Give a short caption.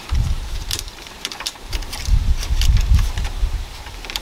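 Thin bamboo strips clicking, rustling and scraping as they are threaded and pulled through the rim of a woven bamboo basket.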